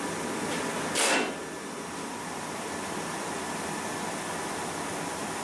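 Twinned 1985 Carrier 58GP gas furnaces firing, with the burners lit and the blowers on: a steady rushing noise of flame and moving air, with a strong suction drawing air into the burners. A brief, louder whoosh comes about a second in.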